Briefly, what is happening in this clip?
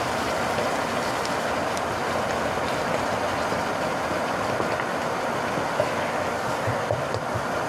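Food sizzling in a hot wok as shrimp and vegetables are stir-fried with a wooden spatula, with light scrapes and taps of the spatula on the pan.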